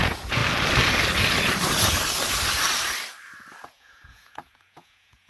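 Wind rushing over the microphone while sliding fast down a packed-snow ski run. About three seconds in it cuts off abruptly as the descent stops, leaving only a few faint clicks and scuffs.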